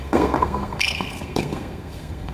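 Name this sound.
tennis ball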